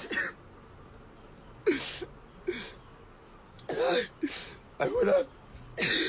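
A man sobbing: a string of about eight short, ragged breathy gasps and choked cries, some with a brief wavering wail in the voice.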